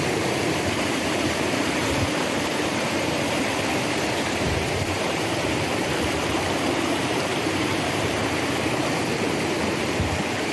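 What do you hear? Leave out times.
Steady rush of a mountain river's fast-flowing water, an even continuous noise that holds the same level throughout.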